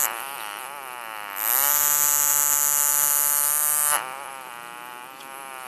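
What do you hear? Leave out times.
Pneumatic engraving handpiece buzzing as a graver cuts scrollwork into a sterling silver ring.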